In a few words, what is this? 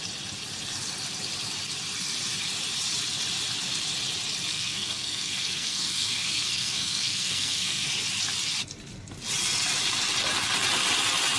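sizzling syrup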